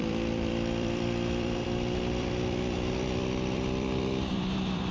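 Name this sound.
motorcycle engine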